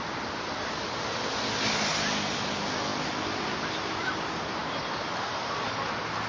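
Steady outdoor background noise, an even hiss and rumble, with a single sharp click near the end.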